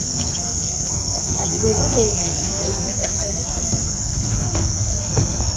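Insects giving a steady high-pitched drone, with faint voices of people nearby around one and a half to two and a half seconds in.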